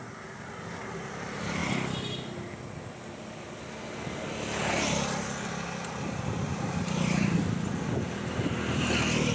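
Motor vehicles passing a moving bicycle on a road: engine hum and tyre noise swell up and fade away about four times, over a steady rumble.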